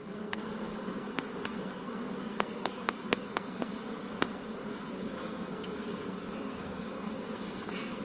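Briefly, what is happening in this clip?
Honey bees buzzing steadily as a low hum over an opened hive.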